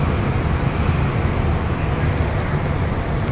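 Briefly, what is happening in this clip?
Steady low rumble of city street ambience, distant traffic noise with no distinct events.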